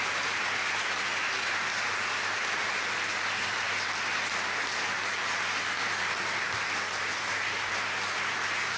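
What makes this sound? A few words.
audience applause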